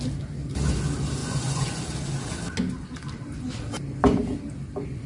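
Steel ladle scooping black chickpea curry out of a pressure cooker and pouring the gravy into a serving dish, with soft liquid splashing and one sharp clink about three and a half seconds in.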